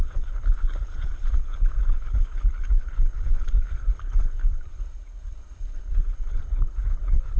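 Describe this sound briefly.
Irregular low rumbling and buffeting on a camera strapped to a dog's back: wind on the microphone and the housing being jostled as the dog moves.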